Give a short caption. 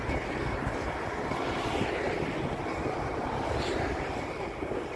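Wind buffeting the phone's microphone over the rumble of inline skate wheels rolling on asphalt.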